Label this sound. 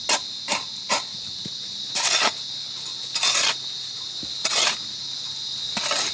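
water pipe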